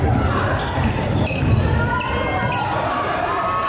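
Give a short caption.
Live court sound of a basketball game in a gymnasium: the ball bouncing on the hardwood floor again and again, under a steady mix of players' and spectators' voices in the hall.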